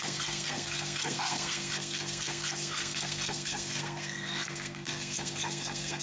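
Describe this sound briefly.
Wire whisk beating thick, freshly cooked pastry cream in a stainless steel saucepan: quick, even scraping strokes of the whisk against the pan, over a low steady hum.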